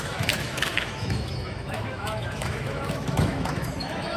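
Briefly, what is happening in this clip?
Indoor volleyball rally in a large, echoing sports hall.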